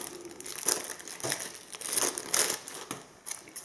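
Thin clear plastic bag crinkling in the hands, a run of irregular crackles that thin out near the end.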